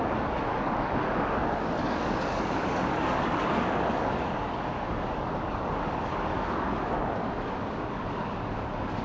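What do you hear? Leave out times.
Road traffic.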